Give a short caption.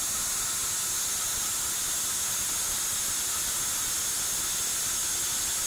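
Sawmill band saw running steadily and ripping white teak (gmelina) planks fed through its blade: a loud, unbroken hiss with a high whine.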